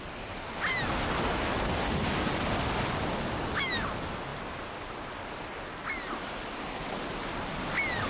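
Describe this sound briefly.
Lake waves washing onto a shore in slow surges.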